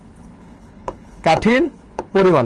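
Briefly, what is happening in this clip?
A pen tapping against a writing board as it writes.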